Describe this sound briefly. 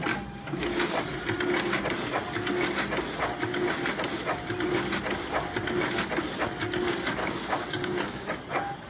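Konica Minolta bizhub C554e colour copier running a copy job, its automatic document feeder pulling the originals through.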